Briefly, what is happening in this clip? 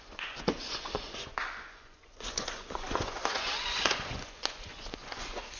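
Hands stitching a fabric kayak skin closed over the frame: the cloth rustles and swishes irregularly as thread is drawn through it and the seam is pulled together, with a few soft knocks.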